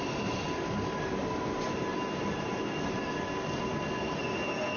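R142A subway train heard from inside the car as it slows into a station: steady rumble of the wheels on the track, with high squealing tones over it and a tone that rises near the end.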